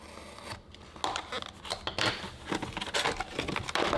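A sealed cardboard box of trading card packs being torn open by hand: irregular crinkles, rips and rustles of the wrapper and cardboard, starting about a second in.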